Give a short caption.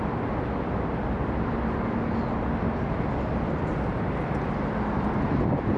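TU7A narrow-gauge diesel locomotive running light.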